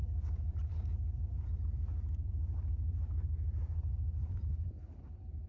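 A vehicle engine idling, a low steady rumble that drops sharply in level about five seconds in.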